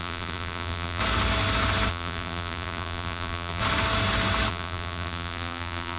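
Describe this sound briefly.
Cordless drill spinning a model truck's drive shaft through two small differential axles, a steady motor-and-gear whine.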